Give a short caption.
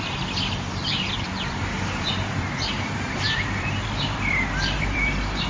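Light rain with songbirds singing over it: a soft steady hiss of rain under many short high chirps and twittering, warbling phrases from several birds throughout.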